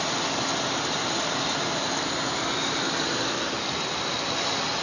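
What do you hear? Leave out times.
Holden Statesman's 3.8-litre V6 engine idling steadily.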